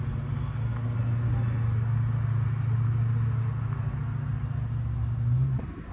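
Car engine running steadily at a constant low pitch as a car drives out, cutting off abruptly about five seconds in.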